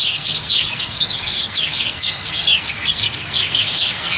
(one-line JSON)
{"title": "Russia, Severodvinsk - Sparrows in the city", "date": "2012-03-18 12:33:00", "description": "Sparrows in the city, spring.\nВоробьи в городе весной.", "latitude": "64.54", "longitude": "39.78", "altitude": "7", "timezone": "Europe/Moscow"}